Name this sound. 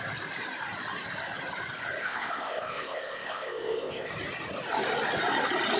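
waterfall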